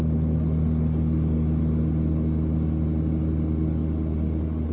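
Turboprop aircraft's engine and propeller droning steadily, heard from inside the passenger cabin: a loud, even hum made of several low steady tones over a rushing noise.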